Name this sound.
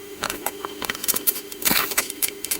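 Lego bricks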